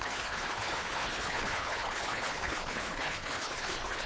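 Audience applauding: many people clapping together, a dense, steady patter that comes in at full strength all at once.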